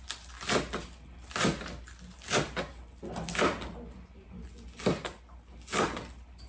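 Kitchen knife slicing green onions on a plastic cutting board: about eight separate chops, roughly one a second.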